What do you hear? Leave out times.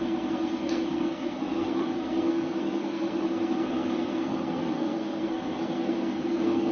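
Electric potter's wheel running at a steady speed, its motor giving a steady hum.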